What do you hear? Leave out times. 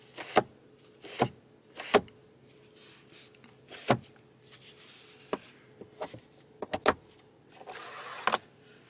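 Driver's sun visor of a 2022 Genesis GV80 being handled: about ten sharp plastic clicks and knocks, irregularly spaced, as the vanity-mirror cover is snapped open and shut and the visor is swung down and round to the side, with a couple of brief rustles.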